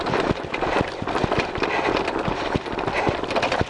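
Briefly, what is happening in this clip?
Mountain bike rattling over a bumpy dirt and grass trail at speed: a steady rumble of tyres on the ground, broken by frequent, irregular sharp knocks as the bike bounces.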